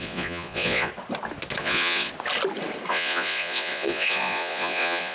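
Overhead fishing reel being wound in a few turns, its gears and handle clicking, with a flurry of clicks and knocks in the first two seconds and scattered ones after: the lure is being lifted a couple of metres off the bottom.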